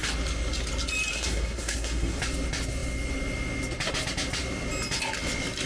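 Resistance spot welder working on a car body panel: a loud, steady low electrical hum with sharp clicks over it, the hum easing off about four seconds in.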